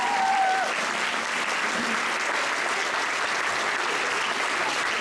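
Audience applauding steadily, with a drawn-out voice over the clapping for about the first second.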